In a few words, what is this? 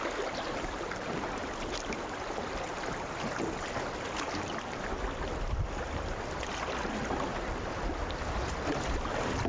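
river water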